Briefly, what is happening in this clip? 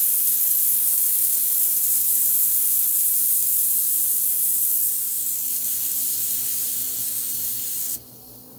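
SodaStream CO2 canister venting through its valve, the valve pin held down with a metal rod: a light click.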